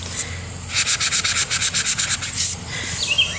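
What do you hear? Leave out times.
Sanding sponge rubbed by hand in quick back-and-forth strokes over a chalk-painted table top, scuffing down the paint.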